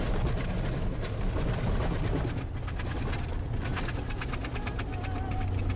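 Vehicle driving on a gravel dirt road, heard from inside the cab: a steady engine and tyre rumble, with a rapid run of clicks and rattles through the middle of the stretch.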